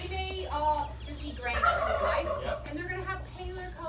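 A domestic turkey gobbling once, briefly, about two seconds in, over people talking.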